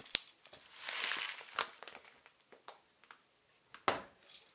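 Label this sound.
rice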